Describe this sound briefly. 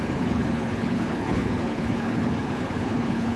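Steady hum and whir of a Korail commuter electric multiple unit standing at the platform with its onboard equipment running.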